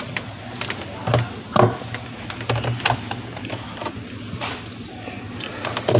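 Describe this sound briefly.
Scattered clicks and light knocks of small parts and tools being handled during refrigerator defrost-circuit wiring work.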